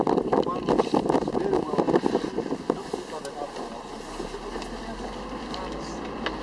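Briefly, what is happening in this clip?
A safari vehicle starting to move off, with its engine running and the cabin and camera rattling and knocking.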